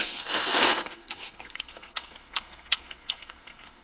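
A person slurping up a mouthful of soup noodles in two quick pulls lasting about a second, then chewing with scattered small clicks and smacks.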